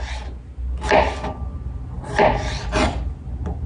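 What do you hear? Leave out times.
Kitchen knife slicing a cucumber into thin half-moons on a cutting board.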